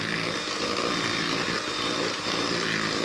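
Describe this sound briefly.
Electric hand mixer running steadily, its beaters whisking a cake batter of creamed margarine, sugar and eggs in a plastic bowl.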